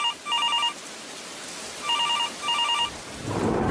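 Telephone ringing in a double-ring pattern, two trilling rings, then a pause, then two more, over a steady hiss of rain. A low rumble swells up near the end.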